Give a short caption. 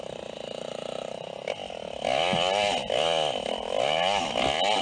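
Honda XR250R single-cylinder four-stroke dirt bike engine revving up and down repeatedly as it is ridden over rough ground.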